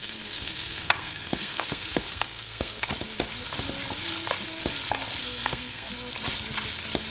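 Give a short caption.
Minced garlic sizzling in hot oil in a nonstick pan while a wooden spatula stirs and scrapes it, with many short taps and clicks of the spatula against the pan over a steady frying hiss.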